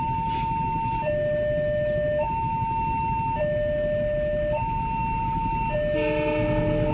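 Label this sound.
railroad crossing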